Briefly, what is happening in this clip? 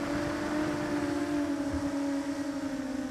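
QAV 250 racing quadcopter's four DYS 2300kv brushless motors and propellers whining steadily, heard from a camera mounted on the frame.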